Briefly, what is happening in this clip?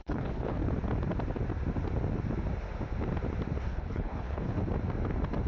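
Wind buffeting the microphone and road rumble from a moving car.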